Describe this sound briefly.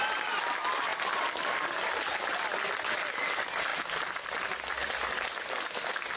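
Crowd applauding.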